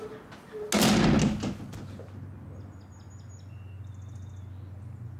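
A door slams shut about half a second in. Then small birds chirp in short bursts over a steady low outdoor hum.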